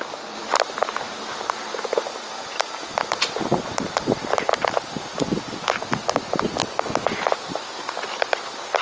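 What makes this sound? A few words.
footsteps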